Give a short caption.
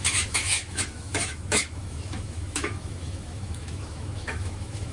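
Metal wok spatula scraping and clanking against a steel wok as noodles are stir-fried.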